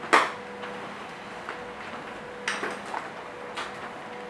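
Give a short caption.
HP Scanjet N9120 document scanner feeding paper through its automatic document feeder: a steady hum with irregular clicks and paper snaps as sheets are pulled in and ejected.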